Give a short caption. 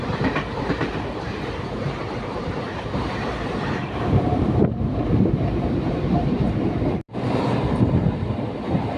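A moving passenger train heard from its open door, its wheels clattering over the rails at speed with steady running noise.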